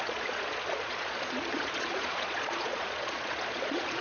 Water stream at the Jerusalem Botanical Gardens